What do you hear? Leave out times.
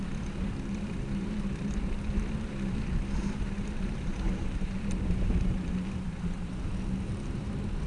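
A small motor humming steadily at one pitch, over the low rumble of wheels rolling across pavement.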